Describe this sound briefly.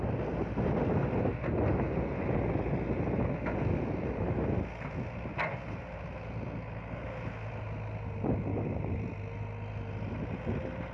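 Caterpillar hydraulic excavator's diesel engine running while it digs soil, its low drone swelling and easing several times as the hydraulics take load.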